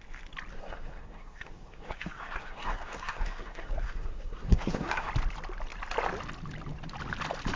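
Water splashing and trickling, a dense run of small irregular splashes and crackles.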